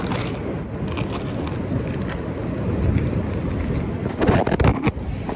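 Plastic bags crinkling and a plastic tub being handled close to a phone microphone, over steady wind rumble on the mic. A louder clatter of knocks near the end as the phone is picked up.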